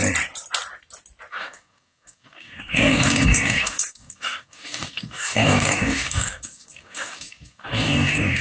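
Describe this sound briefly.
Australian Shepherd mix dog play-growling while tugging a teddy bear in a game of tug-of-war.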